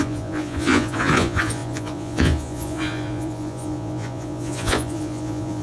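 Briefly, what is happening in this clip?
Household items being handled and set down while cleaning a cabinet.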